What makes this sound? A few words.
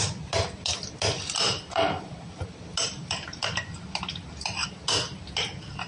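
knife and bowl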